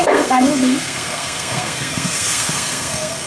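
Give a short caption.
Chicken pieces and spice powder sizzling in oil in a metal karahi while a long metal spatula stirs them, scraping the pan with several sharp strokes over a steady frying hiss.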